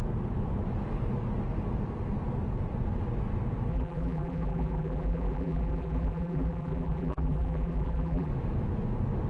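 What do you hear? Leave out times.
Steady in-cabin drone of a 2008 Saab 9-5 2.3t cruising at about 77 km/h: tyre and road noise mixed with the hum of its turbocharged four-cylinder engine, heard through the dash cam's microphone inside the car.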